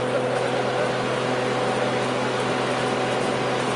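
Boat travel lift running steadily with a constant machine hum and several held tones, hoisting a sailboat in its slings.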